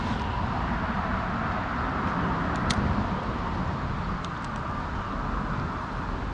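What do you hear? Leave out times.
Steady rumble of road traffic.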